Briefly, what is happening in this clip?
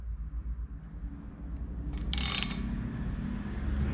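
Socket ratchet on the crankshaft bolt, clicking on its return swings as the crank of a V6 engine fitted with a degree wheel is turned by hand.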